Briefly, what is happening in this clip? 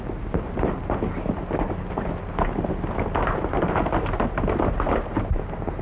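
Several horses galloping.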